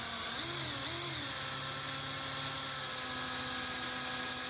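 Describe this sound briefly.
Power drill running steadily under load, a 5/32-inch bit boring into a pin-tumbler lock cylinder just above the keyway to break through the pins.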